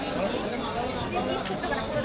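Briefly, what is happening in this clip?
Several people talking and chattering in a busy hall, with a few light knocks.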